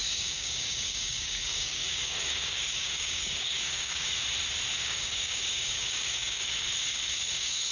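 A person breathing out slowly through pursed lips into a phone microphone: one long, steady breath hiss lasting about nine seconds, a little louder near the end.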